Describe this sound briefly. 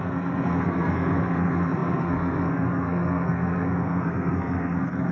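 Yanmar YH700 rice combine harvester working in the field: its diesel engine runs steadily under the rushing noise of the cutting and threshing machinery and crawler tracks.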